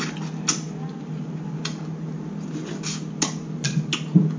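Close-miked eating of a saucy seafood boil: wet chewing and lip-smacking, heard as a scattering of short, sharp clicks, about eight of them, over a faint steady hum.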